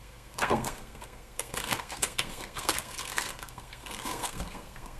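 Cardboard packaging being handled: a small cardboard box scrapes and rustles against the carton as it is lifted out. There is a run of short crackles and light knocks starting about half a second in.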